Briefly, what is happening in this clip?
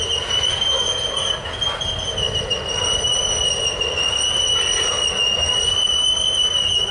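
Coal train of steel hopper cars rolling slowly past, its steel wheels on the rails giving a high, wavering squeal over a low rolling rumble, with a few sharp clanks from the cars.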